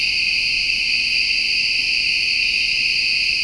Soundscapes > Nature
Wooded Yard Crickets at Night in Autumn
Stereo field recording of a secluded, wooded back yard at night with prominent crickets. Recorded in Milford, Massachusetts on a Sound Devices 833 with an Audio Technica BP 4025 (XY Stereo).
Night, Forest, Crickets, Massachusetts, Autumn, Woods, Stereo, Bugs, Fall